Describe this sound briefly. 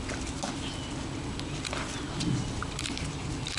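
Outdoor backyard ambience: a steady low background hum with a few faint bird chirps and several short, sharp clicks.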